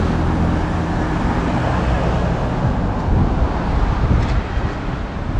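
Road traffic on a city street: cars passing with a steady low rumble.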